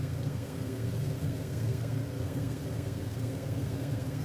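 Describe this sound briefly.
Spice paste frying and sizzling in a wok with potatoes and tomatoes as a spatula stirs it, over a steady low hum.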